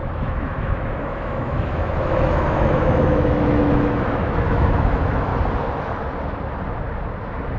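A vehicle passing on the road, its tyre and engine noise swelling about two and a half to four and a half seconds in with a slightly falling tone, over steady wind rumble on the microphone.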